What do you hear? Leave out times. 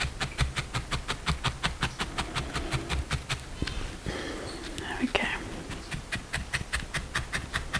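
Felting needle jabbing rapidly and steadily into a ball of wool over a foam pad: a quick, even run of soft pokes with dull thuds of the pad against the table.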